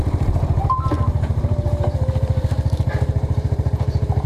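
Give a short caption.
Motorcycle engine running, first while riding along a road.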